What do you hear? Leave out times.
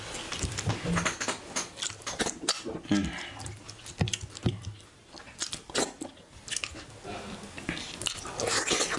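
Close-up eating sounds: a man chewing mouthfuls of pounded dough and soup that he eats with his fingers, in irregular wet, smacking bursts.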